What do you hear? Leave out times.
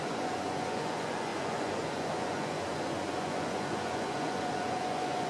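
Steady mechanical hum and hiss of building machinery.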